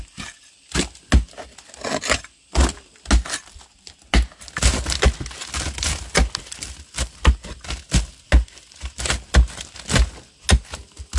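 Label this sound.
pickaxe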